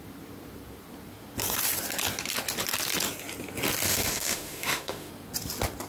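Crinkly foil food wrapper crackling and rustling as a hand digs into the rice inside it: dense crackling starting about one and a half seconds in and lasting around three seconds, then a few separate sharp crackles.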